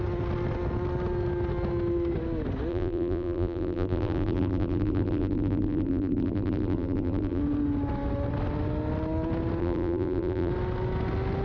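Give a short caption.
Road-racing motorcycle engine at high revs, heard onboard at speed with heavy wind rush.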